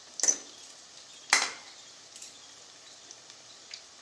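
Metal wire-mesh skimmer clinking against a steel kadhai twice, about a second apart, the second knock louder and ringing, with a couple of light taps later. Under it, a faint steady sizzle of pakoras deep-frying in oil.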